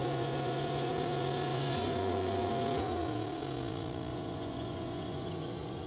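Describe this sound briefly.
Wood-Mizer LT40 band sawmill's engine running steadily under load while the band blade saws through a spalted maple log.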